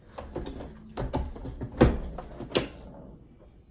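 Hard plastic clicks and knocks as a blender pitcher and its lid are worked onto the base, a handful of sharp ones, with the two loudest about two seconds and nearly three seconds in. The pitcher is not seating properly on the base.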